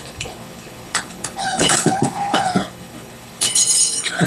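A metal spoon drops and clatters, giving a bright ringing clang about three and a half seconds in, after a few lighter clinks of cutlery.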